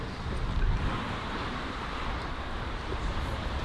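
Road traffic noise: a car going by, swelling about a second in and fading, over a low, uneven rumble.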